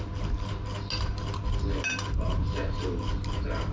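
A metal spoon scraping and clinking against a plate while eating, with sharp clinks about a second in, about two seconds in and near the end, over a steady low hum.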